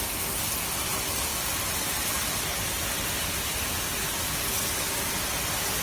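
Steady rushing noise of a running RealTech RGB CCD color sorter, with sunflower seeds pouring in a continuous stream from its outlet chute into a woven sack.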